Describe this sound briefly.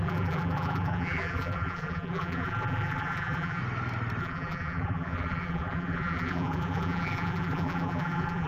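Motorcycle engine running at low speed under the rider, the pitch and level easing up and down a little with the throttle over the whole stretch.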